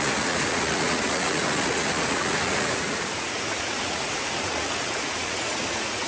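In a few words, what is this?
stream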